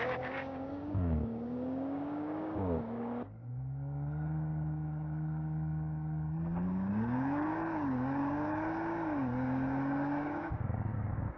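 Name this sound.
car engine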